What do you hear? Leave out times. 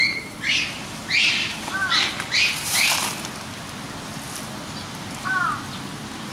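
Birds calling.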